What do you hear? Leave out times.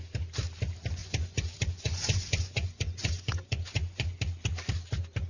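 An engine chugging steadily.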